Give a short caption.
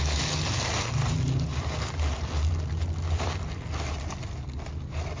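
Tissue-paper packing crinkling and rustling as hands dig stacks of cards out of a cardboard box, with small scrapes of card and cardboard.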